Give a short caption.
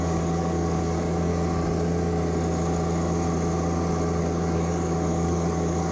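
John Deere 1025R compact tractor's three-cylinder diesel engine running at a steady, unchanging speed while the tractor drives.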